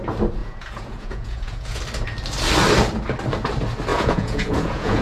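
Handling noise from gear in a pickup truck bed: a knock at the start, small clicks and rustles, and a louder rushing scrape about two and a half seconds in.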